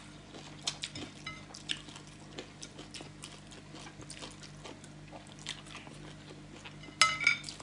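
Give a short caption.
Close-up eating sounds.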